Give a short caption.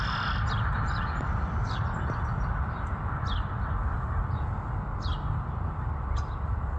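Canada goose goslings peeping.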